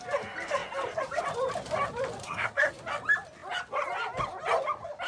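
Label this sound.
dogs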